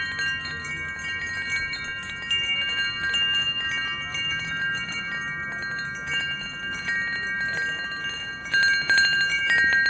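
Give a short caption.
Wind chimes ringing.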